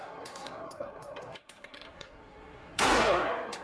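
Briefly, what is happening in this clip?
Glock G19 9mm pistol firing Blazer Brass rounds.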